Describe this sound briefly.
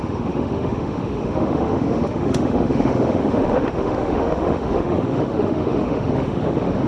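Motorcycle being ridden along a rough road, its engine running steadily under a loud rush of wind and road noise.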